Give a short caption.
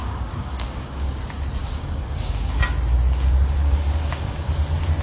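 Halved sausages sizzling in a frying pan, with several light clicks of metal tongs against the pan as they are turned.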